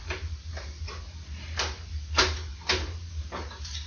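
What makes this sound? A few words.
computer parts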